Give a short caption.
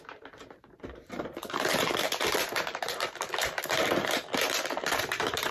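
Action-figure packaging crinkling and crackling as the figure is pulled out of its box, pretty loud.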